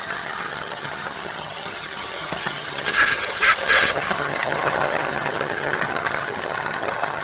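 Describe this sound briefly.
Model trains running on the track: a steady rattle and hum of wheels and motors with clickety-clack over the rail joints.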